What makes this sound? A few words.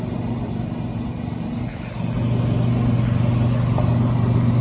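refrigerator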